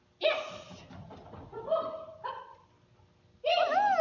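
Dog barking during an agility run: a loud sharp bark about half a second in, then two shorter barks around two and two and a half seconds. A loud high voice sliding up and down in pitch begins near the end.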